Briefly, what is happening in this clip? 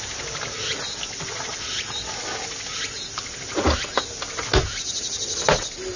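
Handfuls of wet clay mortar slapped and pressed onto a clay oven dome.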